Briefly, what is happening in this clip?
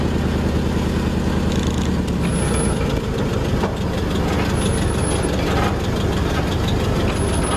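Engine of a 1959 Chevy Viking tow truck running steadily under load as it pulls a shipping container.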